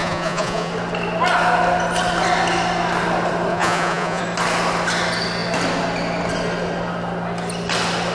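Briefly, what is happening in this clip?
Badminton play in a large echoing hall: sharp racket hits on the shuttlecock among players' voices and calls, over a steady low hum.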